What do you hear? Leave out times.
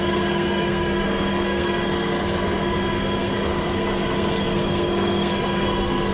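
Helicopter engine and rotors running steadily: a loud, constant drone with several steady whining tones over it.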